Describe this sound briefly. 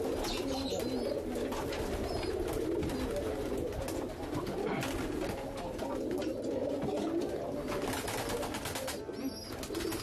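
Domestic pigeons cooing continuously, many birds at once, with wing flaps now and then as birds are handled and let go.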